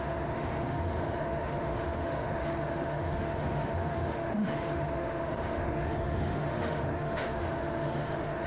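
Motorcycle running steadily at cruising speed, heard as a low, even hum. Faint short high chirps recur about once a second.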